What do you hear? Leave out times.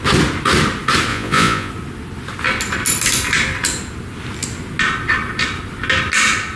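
Sharp metallic clicks and taps from a hand tool as the bolts holding a clutch and flywheel assembly together are loosened and taken out.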